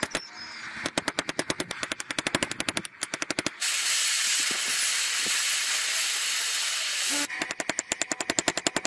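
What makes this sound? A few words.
gas torch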